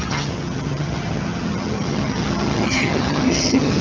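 A car's engine running hard with tyre noise as the car spins around on the street, growing louder toward the end.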